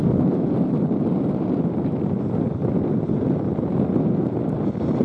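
Steady low rumble of a formation of Aero L-39 Albatros jet trainers taxiing, mixed with wind buffeting the microphone.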